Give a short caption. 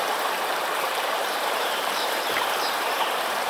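Steady rushing of flowing water, even throughout.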